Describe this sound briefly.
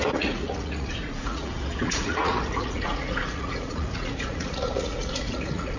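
Soda poured from cans into an ice-filled pitcher, a steady splashing stream of liquid.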